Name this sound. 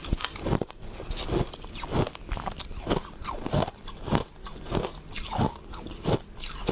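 chewing ice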